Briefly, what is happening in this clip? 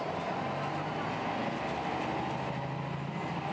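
Articulated city bus heard from inside its cabin while on the move.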